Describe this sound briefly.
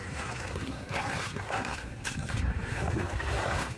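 Hands digging and scooping through wet mud and shallow water: irregular squelching and sloshing.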